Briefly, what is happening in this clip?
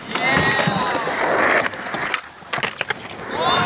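Skateboard wheels rolling over a concrete skatepark, with repeated sharp clacks of the board popping and landing on the ramps.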